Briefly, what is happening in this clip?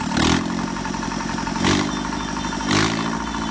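Yanmar US45 tractor's four-cylinder diesel engine running.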